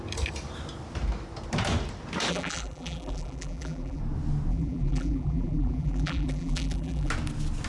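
Interior door being opened: a few sharp clicks and knocks from the latch and handle, then lighter taps later on, over a low steady hum.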